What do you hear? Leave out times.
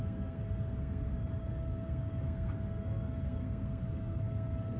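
Steady engine and airflow rumble heard inside the cabin of a Boeing 787-9 climbing after takeoff.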